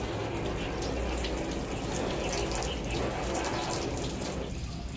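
A hose nozzle's jet of water splashing steadily onto a car's painted hood and running off it, easing briefly near the end.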